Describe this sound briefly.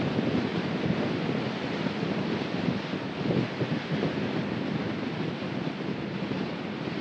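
Steady road noise of a car driving: a continuous rumble of tyres and wind, with no single sound standing out.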